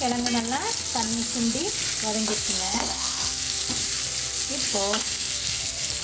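Diced potatoes frying in hot oil in a wok with a steady sizzle, stirred and turned with a perforated steel ladle.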